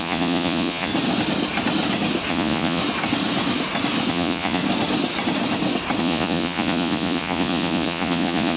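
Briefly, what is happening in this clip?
Wagons of a long goods train rolling past close by, steel wheels clattering over the rail joints in a steady rhythm.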